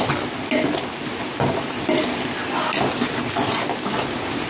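A long steel ladle stirs soya chunks (meal maker) in boiling masala water in a large aluminium pot. It clinks and scrapes against the pot's side at irregular intervals, about one to two knocks a second, over a steady hiss.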